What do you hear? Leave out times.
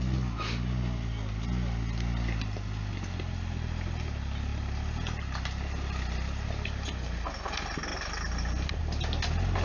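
A Jeep's engine running at low revs as it crawls up over a rock ledge, with scattered knocks and clicks along the way.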